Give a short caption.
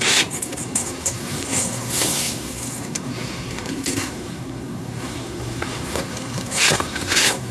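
Leather lace being pulled through the fingertip lace holes of a baseball glove with a lacing needle: short, irregular scraping strokes with small handling rustles in between.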